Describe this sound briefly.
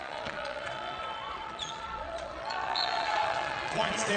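Indoor volleyball play in a large arena: repeated thuds of the ball being served, passed and hit, mixed with players and spectators shouting and talking.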